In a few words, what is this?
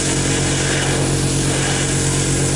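airbrush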